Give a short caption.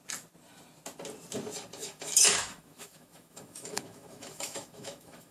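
Small metal clinks, knocks and rattles as bolts and steel mounting brackets are worked loose and lifted off the back of a wireless antenna.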